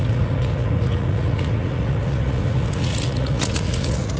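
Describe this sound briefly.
Steady low rumble of a moving car heard from inside the cabin, with a few small clicks and knocks scattered through it.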